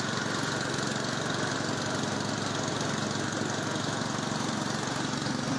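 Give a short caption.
Tecumseh 12 hp engine of a CMI ride-on lawn mower running at a steady speed while the mower drives across grass.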